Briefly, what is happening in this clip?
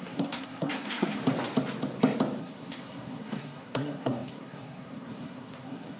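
Pen writing on an interactive whiteboard.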